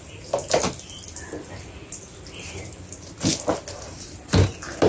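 Sponge dipped in a bucket of soapy water and wiped over a car's wet bonnet: a few short splashes and drips, the loudest near the end.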